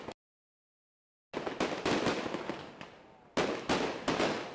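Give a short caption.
Fireworks display: aerial shells bursting in a rapid, dense run of bangs and crackles.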